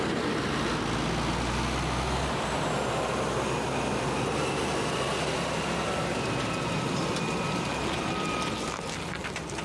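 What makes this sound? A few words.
tractor engine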